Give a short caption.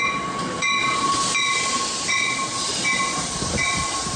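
NJ Transit commuter train of Comet coaches, pushed by an ALP-45DP locomotive, pulling into the station and braking to a stop.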